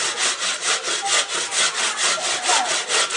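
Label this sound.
hand saw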